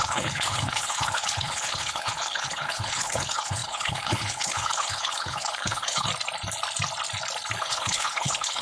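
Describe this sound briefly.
Egg and brinjal curry bubbling as it simmers in the pan: a steady wet hiss with many small pops from the boiling gravy.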